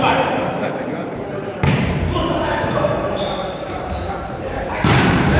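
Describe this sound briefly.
Volleyball thuds off hands and the wooden gym floor.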